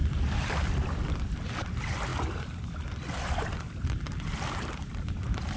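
Gusty wind buffeting the microphone with a heavy low rumble, over river waves lapping against the shore in surges about once a second, as a thunderstorm moves in.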